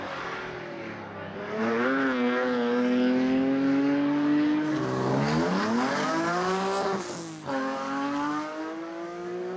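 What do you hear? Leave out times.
BMW E30 hillclimb race car with a 3-litre engine run hard. The revs climb and drop sharply with each gear change as the car passes close and pulls away, over several runs.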